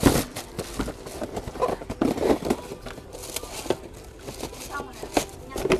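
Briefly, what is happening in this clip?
Tissue paper crinkling and a cardboard shoebox being handled as sneakers are packed into it, with scattered short knocks and rustles of box and paper.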